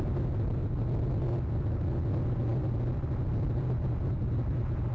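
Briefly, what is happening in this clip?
A steady low rumble with a fainter hiss above it.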